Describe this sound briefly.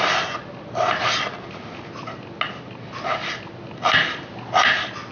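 Kitchen knife cutting a peeled potato into small cubes on a cutting board. A sharp knock comes first.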